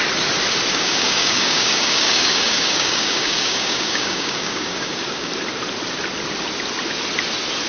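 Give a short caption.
Stream water running steadily over rocks.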